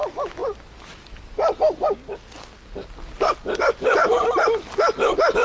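Dogs barking at an approaching person. There is a quick run of short barks at the start, another short run about one and a half seconds in, then louder, denser barking over the last couple of seconds.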